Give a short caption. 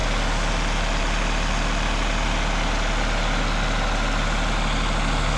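Wood-Mizer LT50 band sawmill's Yanmar diesel engine running steadily under a dense hiss.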